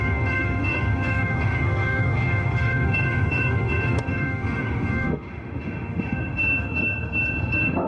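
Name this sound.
crossing bell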